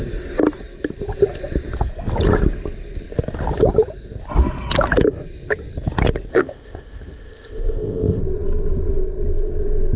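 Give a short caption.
Underwater camera sound of a spearfisher grappling with a large speared fish: uneven muffled knocks, clicks and scrapes over a low water rush.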